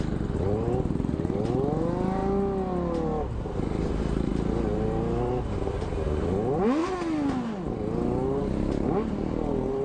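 Superbike engine being revved again and again while riding slowly, its pitch rising and falling every second or two over the low running rumble.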